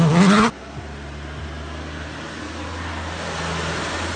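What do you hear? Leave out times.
Sport motorcycle engine revving up as the bike accelerates.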